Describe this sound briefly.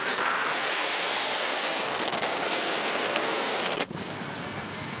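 Wind buffeting the microphone of a bicycle moving along at speed, a steady loud rushing.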